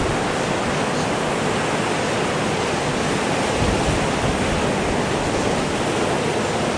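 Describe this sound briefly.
Ocean surf, waves breaking and washing up the beach in a steady, unbroken rush.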